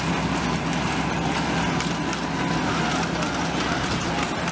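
Open passenger cars of a miniature ride-on train rolling past on their small-gauge track: a steady rattle of wheels on rail with many small clicks and clacks.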